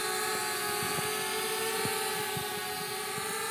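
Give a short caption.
Flitt foldable selfie quadcopter's four small motors and propellers buzzing with a steady whine as it lifts off and hovers.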